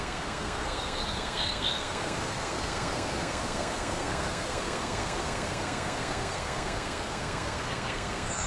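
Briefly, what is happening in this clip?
Steady wind rushing over the microphone, gusting and buffeting it now and then, with small birds giving short high chirps here and there above it.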